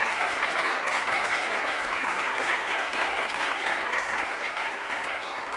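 Small audience applauding, starting suddenly and easing off slightly toward the end.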